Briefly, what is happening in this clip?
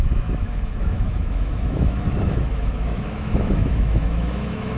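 Truck engine running while driving over a rough off-road track.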